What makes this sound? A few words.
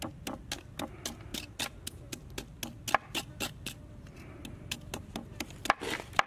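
knife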